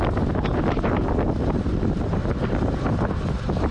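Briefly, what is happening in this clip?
Wind buffeting the microphone of a camera riding along on a track bicycle at race speed: a loud, steady, rough rush with constant small gusts.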